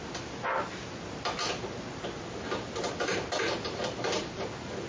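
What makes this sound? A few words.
cable terminal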